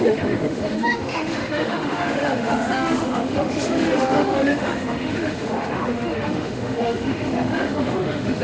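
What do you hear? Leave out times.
Crowd chatter: many people talking at once, a steady babble of overlapping voices with no single speaker standing out.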